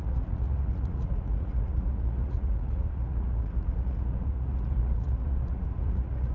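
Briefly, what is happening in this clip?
Steady road noise inside a car's cabin while driving at speed on a highway: an even, heavy low rumble that never lets up.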